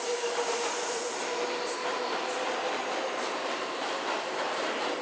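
New York City subway train running past the platform: a loud, steady rushing rumble with a faint steady whine above it.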